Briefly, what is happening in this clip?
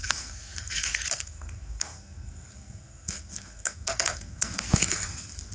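Handling noise from mobile phones: scattered clicks, taps and short rustles as phones are picked up and moved about and a flip phone is opened.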